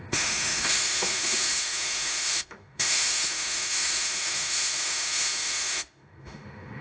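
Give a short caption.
An NC18 CNC tool grinder running its automatic cycle. The axis drives whine as the workhead moves and turns.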